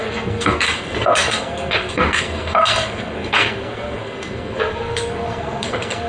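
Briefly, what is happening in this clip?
Wooden rolling pin knocking and clattering on a wooden rolling board as puris are rolled out.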